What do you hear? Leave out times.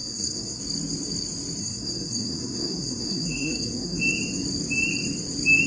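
Steady shrill chorus of night insects, crickets, over a low background hum.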